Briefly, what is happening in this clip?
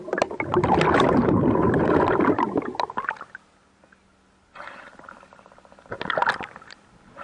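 A diver breathing underwater through a hookah air regulator.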